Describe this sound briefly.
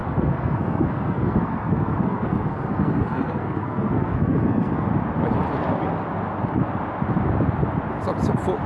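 Wind buffeting the microphone: a steady, rough rumble.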